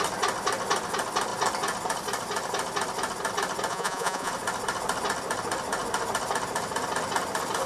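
Mamod SP8 model stationary steam engine running steadily under steam, giving a rapid, even mechanical beat.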